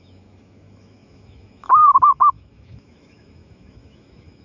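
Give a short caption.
Zebra dove (perkutut) cooing.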